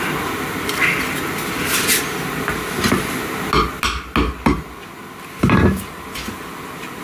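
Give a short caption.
Hand-carved wooden buck saw parts knocking together as they are handled and fitted: a few light taps.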